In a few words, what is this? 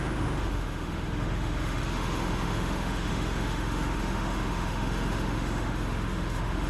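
generator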